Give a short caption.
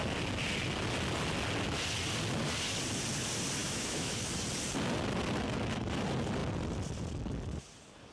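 Freefall wind buffeting a skydiver's camera microphone.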